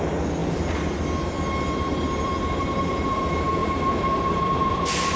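Washington Metro train rolling into the platform: steady rumble of wheels on rail with a single high whine from its motors holding from about a second in. A short burst of hiss comes near the end.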